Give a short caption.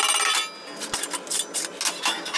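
Bosch angle grinder with a thin cut-off disc cutting sheet steel.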